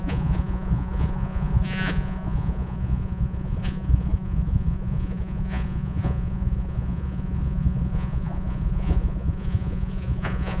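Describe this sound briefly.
Irregular clicks and knocks of parts and tools being handled during a car's cooling-fan replacement, over a steady low hum.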